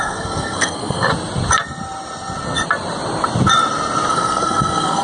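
Serpentine-belt tensioner pulley from a Ford 5.4 3V engine spun by hand, its bearing running with a faint steady whine and a few clicks. The bearing is worn enough to need replacing.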